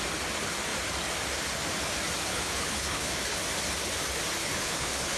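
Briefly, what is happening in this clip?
Steady rush of water from a waterfall, an even hiss with no breaks.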